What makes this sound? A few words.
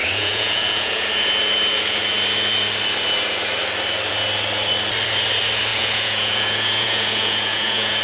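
table saw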